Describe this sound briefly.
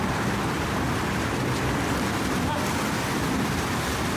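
Steady rushing noise with a fluttering low rumble: wind buffeting the microphone over open water.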